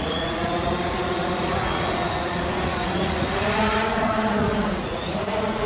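Quadcopter drone taking off and climbing, its propellers making a multi-toned whine whose pitch rises and falls as the motors change speed, with a swell about three and a half seconds in.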